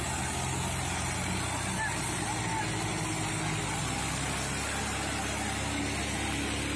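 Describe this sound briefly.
Diesel tractor engines, a Swaraj 744 FE towing a Mahindra tractor and its stuck, sugarcane-loaded trailer, working hard under load.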